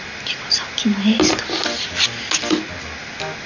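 Light taps and clicks of paper playing cards on a wooden table as they are handled and turned over in a memory card game, about five in all, with a brief low hum of a voice a little after one second.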